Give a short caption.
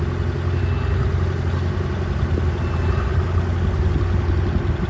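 Diesel engines of small crawler bulldozers running steadily as they push soil.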